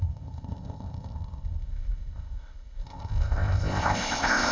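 Zip line trolley setting off down the cable: about three seconds in, a loud rush of wind on the microphone sets in, and from about a second later the trolley's pulleys whine with a pitch that keeps rising as it gains speed.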